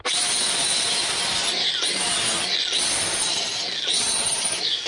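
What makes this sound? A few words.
angle grinder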